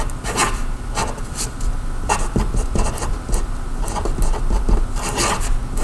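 Permanent marker writing on paper: a string of short, irregular scratchy strokes as letters are written and circles and lines are drawn.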